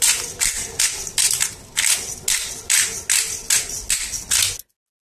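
Hand pepper mill grinding peppercorns, each twist giving a sharp crunch, about fourteen in an even run a little under three a second, stopping abruptly about four and a half seconds in.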